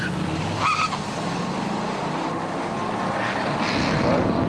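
Muscle cars' V8 engines accelerating hard down a drag strip, with a brief tire squeal about a second in.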